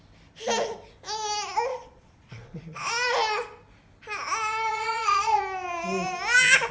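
A baby's happy babbling: a few short high-pitched calls, then one long drawn-out one from about four seconds in whose pitch rises at the close.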